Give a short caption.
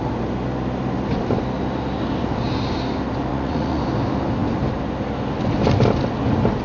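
Car driving along, heard from inside the cabin: steady low engine and road rumble.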